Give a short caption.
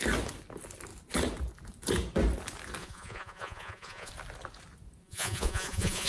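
Hands squishing, stretching and pressing a thick glossy slime mixed with clay, giving runs of small sticky clicks and crackles.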